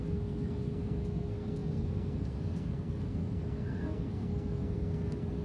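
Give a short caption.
Airbus A320 cabin noise on the descent to landing: a steady roar of engines and airflow heard from a window seat, with a steady hum tone running through it.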